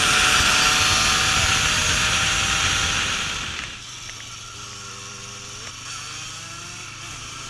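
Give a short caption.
A derestricted 50cc two-stroke motorcycle engine, a 2003 Aprilia RX50, revving high and climbing in pitch through gear changes while riding, with a buzzy, chainsaw-like note.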